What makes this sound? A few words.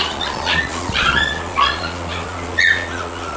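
puppy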